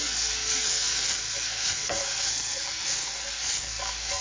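Cut vegetables sizzling in a very hot frying pan as the pan is tossed, the sizzle swelling and fading a few times a second. Two sharp knocks come, one at the start and another about two seconds in.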